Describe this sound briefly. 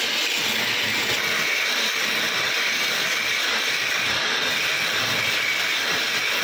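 Wood lathe spinning a wooden spindle while a hand-held turning chisel cuts it: a steady scraping hiss of the tool on the wood over the run of the lathe.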